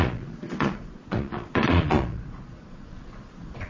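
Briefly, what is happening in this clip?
Irregular clicks and light knocks of hand work on a black waste-water tank, as tank level sensors are fitted and tightened into it.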